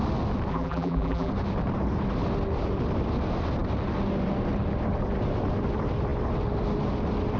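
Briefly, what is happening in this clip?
Motorcycle engine running at a steady cruise with heavy wind rush on the microphone; the engine hum holds an even pitch under the wind.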